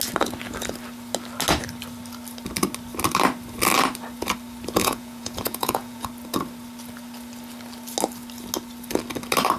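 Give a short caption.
A Blue Heeler (Australian cattle dog) gnawing on a big bone: irregular sharp crunches and scrapes of teeth on bone, coming in clusters with short pauses between. A steady low hum runs underneath.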